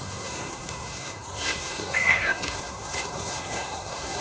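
Bengal kitten giving one short, wavering meow about two seconds in, against near silence with a couple of faint clicks.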